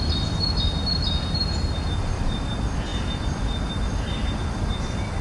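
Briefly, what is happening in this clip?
Steady low background hum of room ambience.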